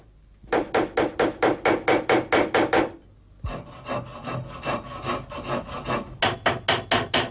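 Small hammer tapping nickel-silver handle fittings on a small anvil, about five quick blows a second. The taps pause briefly about halfway through, come softer for a while, then strike harder again near the end.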